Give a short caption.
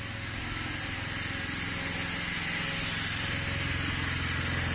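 1/5-scale petrol RC touring car, its small two-stroke engine breathing through a 10 mm restrictor, running laps.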